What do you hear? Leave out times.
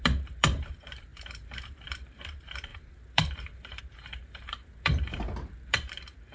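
Rubber brayer rolled back and forth over a Gelli plate through wet iridescent medium, making irregular soft clicks and crackles with a few heavier knocks.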